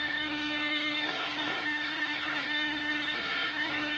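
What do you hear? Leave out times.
W1325CR CNC router spindle running with a steady high whine as its bit carves a wooden cylinder turning on the rotary axis.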